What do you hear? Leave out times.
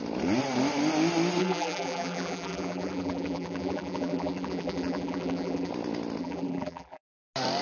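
Two-stroke chainsaws cutting through a log at full throttle. First a 42 cc McCulloch CS 42S.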